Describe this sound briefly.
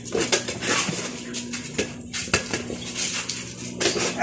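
A dog making small whining sounds while it plays, among scattered sharp clicks.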